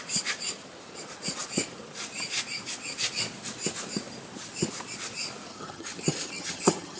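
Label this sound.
air blower bulb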